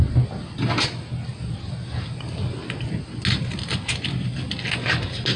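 A few light, scattered clicks and taps from a scrapbook album being handled on a tabletop, the clearest about half a second in and about three seconds in.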